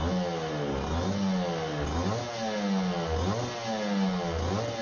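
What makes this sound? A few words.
motorcycle engine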